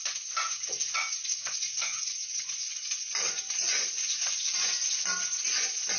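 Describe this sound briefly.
Sliced onions sizzling in a hot stainless steel wok, with a spatula scraping and clattering against the pan as they are stirred.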